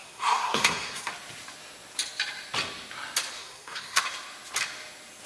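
Metal adjustable dumbbells knocking and clanking as they are put down and handled on a mat over a hardwood floor: a string of sharp knocks about half a second to a second apart, the loudest about half a second in.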